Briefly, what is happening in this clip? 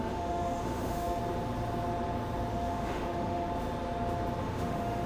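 Yokohama Municipal Subway 3000A-series train standing at the platform, its onboard equipment giving a steady hum with a few steady tones.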